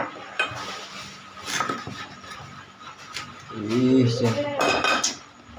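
Knife cutting through a martabak manis in its metal pan, the blade scraping and clinking against the pan, with a quick run of sharp clinks about four and a half seconds in.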